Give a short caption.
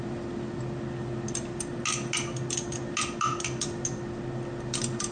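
Glassware clinking: a glass stirring rod and graduated cylinder tapping against each other and the rim of a glass beaker while the thick aloe vera gel and ethanol mix is scraped out. The light clinks ring briefly.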